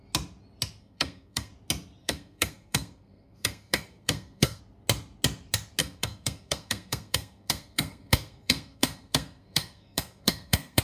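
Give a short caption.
A hammer tapping the front output bearing down into a Toyota Hilux transfer case.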